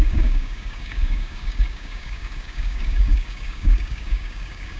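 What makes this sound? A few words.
footsteps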